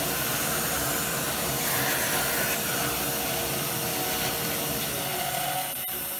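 Vacuum cleaner running, sucking up wood dust through its hose. About five seconds in it is switched off and its motor winds down, leaving the fainter steady whine of the CNC router's spindle cutting pine.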